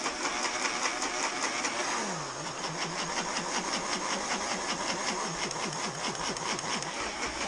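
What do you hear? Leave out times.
Electric blender running, dry-grinding annatto seeds with cornmeal into colorau, with a fast, even rattle as the jar is shaken on its base to keep the dry mix from sticking.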